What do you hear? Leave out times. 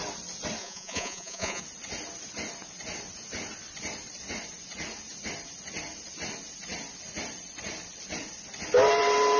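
USATC S160 steam locomotive moving slowly: a steady hiss of steam escaping at the cylinders, with a regular beat, growing louder as the engine draws near.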